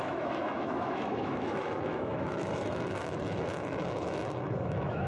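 A fixed-wing aircraft flying at an airshow, its engine noise loud and steady throughout.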